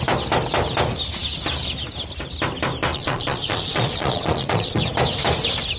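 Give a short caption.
A brood of five-day-old desi chicks peeping continuously in a dense chorus.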